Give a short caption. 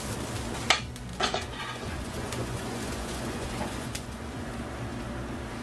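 Squid-ink paella broth boiling in a steel paella pan over a gas burner, a steady bubbling.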